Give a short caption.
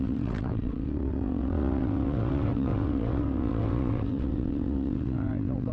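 Honda CRF250F dirt bike's single-cylinder four-stroke engine running hard on a dirt track, close to the handlebars. Its pitch rises and falls repeatedly as the rider throttles and shifts.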